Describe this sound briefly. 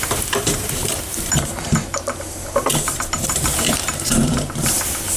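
Scattered light clicks and taps of a 3D-printed bracket and its slot nuts being worked along an aluminium T-slot extrusion by hand.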